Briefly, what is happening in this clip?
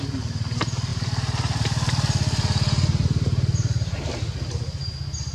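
Engine of a passing motor vehicle.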